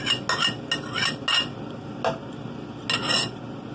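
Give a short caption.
A utensil clinking and scraping against a mixing bowl as the last of the beaten egg is knocked out into the pan.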